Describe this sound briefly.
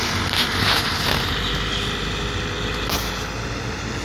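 School bus diesel engine running close by and revving up as the bus pulls away, rising in pitch.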